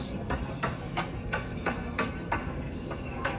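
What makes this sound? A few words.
clicking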